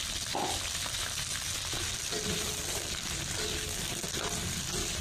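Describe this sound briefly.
Whole shallots, garlic, chilies and tomatoes frying in hot oil in a wok.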